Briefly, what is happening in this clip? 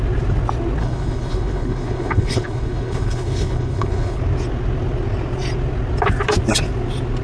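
Steady low room hum, with a few scattered small clicks and scrapes from brushing epoxy into fiberglass cloth using a plastic mixing cup and brush.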